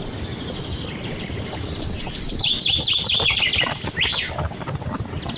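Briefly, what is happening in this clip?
A bird calling.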